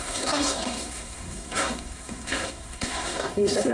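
Masala paste of onion and ground spices frying in hot oil in a pan, sizzling while a spatula stirs it and scrapes the pan with several sharp strokes. This is the stage where the masala is fried until the oil separates.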